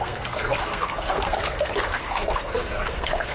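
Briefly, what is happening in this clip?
A colony of white-eyes (pleci) chattering together: many short, overlapping chirps and twitters, with quick high notes, running without a break.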